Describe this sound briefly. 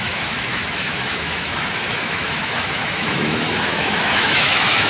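Typhoon wind and rain.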